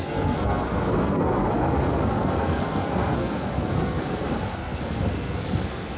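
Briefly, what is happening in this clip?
Two long rolls of thunder over steady rain.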